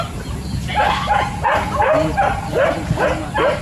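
Hunting dogs barking and yelping rapidly, about three short calls a second, each falling in pitch: the excited cry of dogs chasing a civet (dedes).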